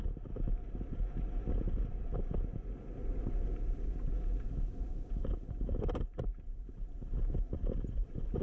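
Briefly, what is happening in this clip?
E-bike rolling over a rough, rocky dirt track, heard through the camera microphone: wind on the microphone and a heavy rumble, with constant irregular knocks and rattles as the bike jolts over stones.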